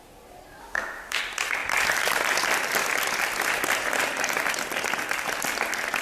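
A brief lull, then an audience breaks into applause about half a second in and keeps clapping steadily.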